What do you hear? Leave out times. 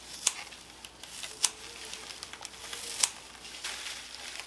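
Pork-belly rolls sizzling in a frying pan in a soy and mirin glaze.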